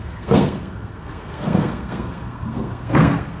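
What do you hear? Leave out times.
A heavy Ultimate Sandbag being cleaned from the floor to the chest and set down again during lateral step cleans.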